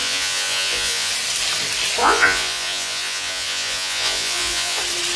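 Pieces of boiled octopus and sliced artichokes sizzling in a wok over a lively gas flame as they are stirred with a wooden spoon. Two sharp knocks cut through the steady sizzle: one just after the start, and a louder one about two and a half seconds in.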